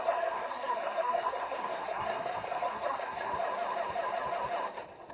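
Starter cranking the White 160AX 386 cu in six-cylinder gasoline engine in an even rhythm for about five seconds without it catching, then stopping. This is a start attempt on the freshly rebuilt engine.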